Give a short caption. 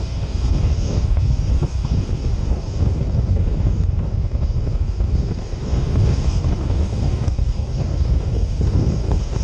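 Wind buffeting an action camera's microphone at road speed on a motorcycle, with the Suzuki DL650 V-Strom's V-twin engine running steadily underneath.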